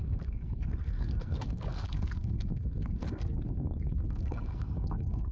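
Steady low rumble of wind buffeting the microphone, with scattered small clicks and splashes of water and handling.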